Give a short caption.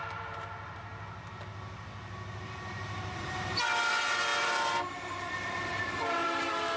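Union Pacific EMD SD70M diesel locomotives with 16-710 prime movers working up the grade, their engines rumbling, as a Nathan P3 horn sounds.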